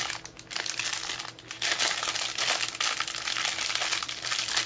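Clear plastic packaging bag crinkling continuously as hands fumble with it, trying to get it open, easing off briefly twice in the first two seconds.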